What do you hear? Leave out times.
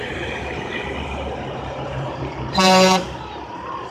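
Semi trucks rolling past one after another with their diesel engines running, and truck horns blown several times.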